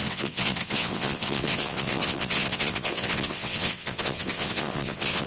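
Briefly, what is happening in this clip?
Heavy rain mixed with hail drumming on the roof and windshield of a car, heard from inside the cabin as a dense, loud, unbroken patter of impacts.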